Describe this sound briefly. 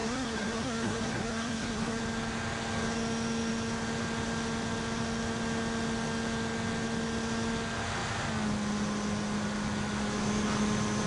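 NTM 2836 1200kv brushless motor spinning a 10x5 APC propeller on an FX-61 flying wing, heard from the onboard camera: a steady propeller drone at cruise throttle over airflow hiss.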